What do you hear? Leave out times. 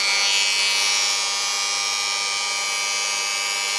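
The spindle and face-milling cutter of a Rottler F65 CNC machine running steadily as it mills the deck surface of an aluminum LS1 V8 block. The sound is a continuous high machine whine made of several held tones.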